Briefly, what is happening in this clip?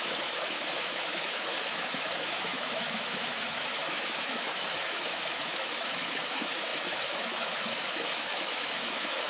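Small stream waterfall splashing steadily down stepped rock ledges into a pool: an even, unbroken hiss of falling water, bright and with very little low rumble.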